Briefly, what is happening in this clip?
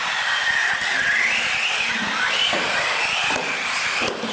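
Radio-controlled UTV trucks racing, their motors whining and rising and falling in pitch with the throttle over tyre hiss.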